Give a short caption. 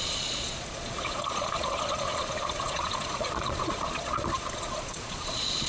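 Scuba diver breathing underwater through a regulator: a hissing inhale.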